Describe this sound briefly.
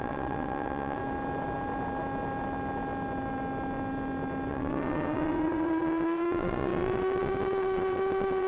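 Electric motor and propeller of an FPV flying wing, heard from its onboard camera.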